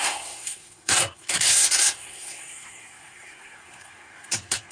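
Water and air hissing out in two short, sharp spurts as a fitting on a pump station is opened just after its pressure has been released, followed near the end by a few short clicks.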